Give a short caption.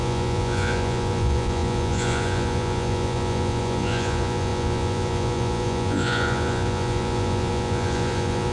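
Steady electrical hum made of several constant tones.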